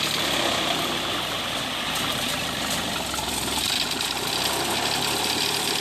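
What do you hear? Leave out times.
Diesel engine of a tracked rice-harvesting machine running steadily, its note shifting now and then as the machine is worked.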